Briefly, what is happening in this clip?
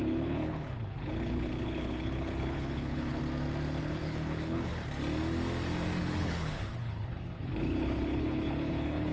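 Quad bike engines running and revving, the pitch rising and falling again and again as the throttle is opened and closed.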